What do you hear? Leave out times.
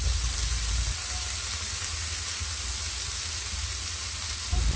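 Noodles stir-frying on a large flat tawa: a steady sizzle.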